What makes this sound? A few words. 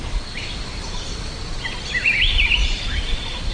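bird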